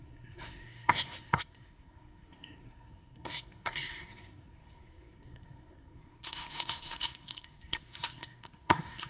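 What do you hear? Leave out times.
Cleaver chopping red onion and garlic on a wooden chopping board.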